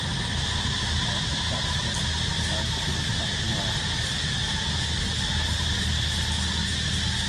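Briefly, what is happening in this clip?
Steady, high-pitched drone of a chorus of insects such as crickets, running without a break.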